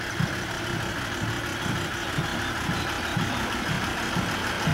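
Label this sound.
diesel locomotive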